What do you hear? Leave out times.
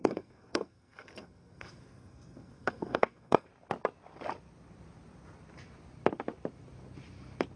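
Hockey stick blade and puck clacking on a plastic shooting pad: irregular sharp clacks of stickhandling taps and shots, some in quick runs and some single.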